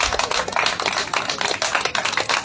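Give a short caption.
Small audience applauding.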